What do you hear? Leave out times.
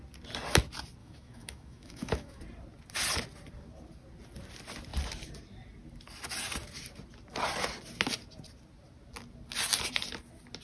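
Vinyl LP jackets being flipped through one by one in a record crate.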